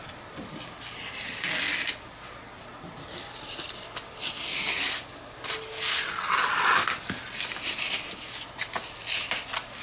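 Cut fabric appliqué pieces being peeled off a sticky cutting mat and handled. There are several short, soft rasping bursts, with small taps and clicks near the end.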